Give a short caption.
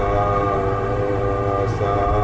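A man singing long held notes of the Indian sargam, sa-re-ga syllables, slowly moving from note to note, with a steady low electrical hum underneath.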